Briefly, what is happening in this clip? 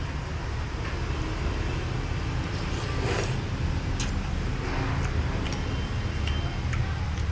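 Steady low rumble of background traffic.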